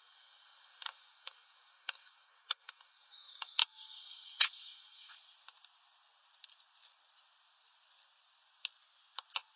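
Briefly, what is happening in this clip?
Woodpecker pecking at a bird feeder: sharp, irregular taps, two of them much louder than the rest. Short high bird chirps come now and then in between.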